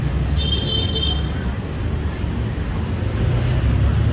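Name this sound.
traffic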